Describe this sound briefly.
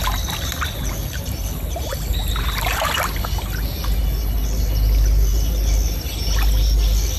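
Muddy water sloshing and splashing as a large fish is grappled by hand in shallow water.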